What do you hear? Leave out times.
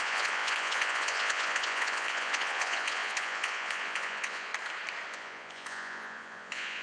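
Audience applauding.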